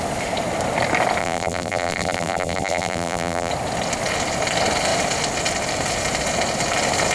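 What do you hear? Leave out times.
Wood campfire burning.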